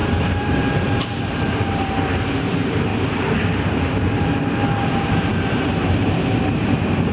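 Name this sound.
train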